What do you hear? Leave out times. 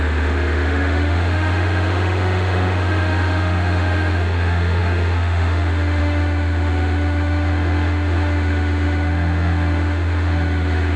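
Evolution 7-77 seven-cylinder radial gas engine of an RC Ag-Cat running at steady flying throttle, heard from onboard the model.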